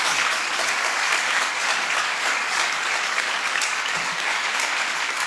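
Audience applauding, a dense, steady clapping.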